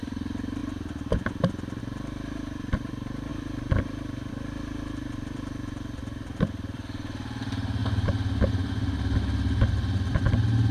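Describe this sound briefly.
Motorcycle engine running at a steady, low pace, with frequent sharp knocks and clatter as the bike jolts over ruts and stones on a rough dirt track.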